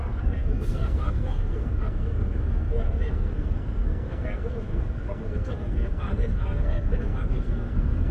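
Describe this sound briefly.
Steady low rumble of heavy trucks and traffic idling and creeping, with faint, muffled voices over it.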